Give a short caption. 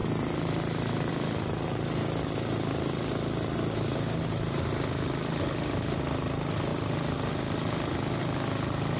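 Small engine of a motorized wheelbarrow running at a steady speed.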